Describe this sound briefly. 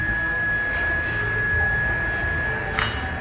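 Foundry workshop noise: a steady high-pitched whine held throughout over a low rumble.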